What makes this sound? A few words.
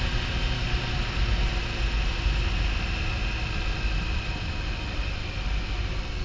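motorcycle engine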